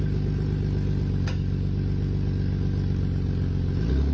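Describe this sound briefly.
Off-road 4x4's engine running at a steady speed.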